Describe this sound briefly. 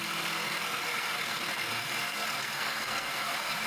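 Sieg X3 mini milling machine running steadily under CNC control, its spindle turning an end mill that is cutting a wooden block.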